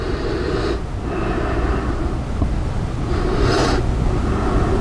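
A man breathing quietly through his nose: a few soft breaths about every second and a half, the loudest a little past halfway, with one faint click.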